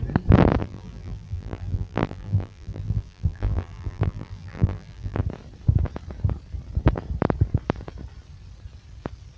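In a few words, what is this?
footsteps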